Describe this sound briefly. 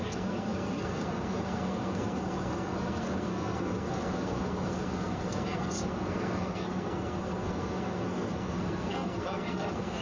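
Steady road and engine noise inside the cabin of a 2011 VW Tiguan cruising at highway speed: tyre noise on the pavement under a low, even hum from its 2.0-litre turbocharged four-cylinder.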